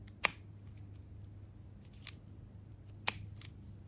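Pentel Calme 3-colour ballpoint pen, a multi-pen built to click quietly, having its colour sliders pressed and released: sharp, small plastic clicks. One comes about half a second in, a faint one at about two seconds, and another just after three seconds with a smaller click right behind it.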